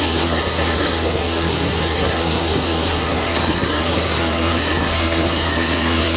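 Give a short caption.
Caterpillar 305.5E2 mini excavator's diesel engine running at a steady pitch while it digs and grades dirt.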